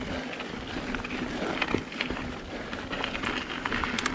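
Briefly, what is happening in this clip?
Mountain bike rolling over a dry dirt trail: continuous tyre noise on dirt with frequent short clicks and knocks as the bike rattles over rocks and roots, and a steady low hum underneath.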